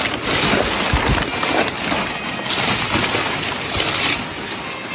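Crumpled brown kraft packing paper rustling and crinkling irregularly as a dog roots through it, with a few sharper crackles.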